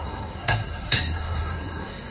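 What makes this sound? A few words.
fork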